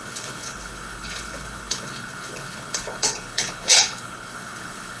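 Light clicks and knocks of plastic tubing being worked out of a mason jar's lid, with a few sharper knocks around three to four seconds in, the loudest just before four seconds.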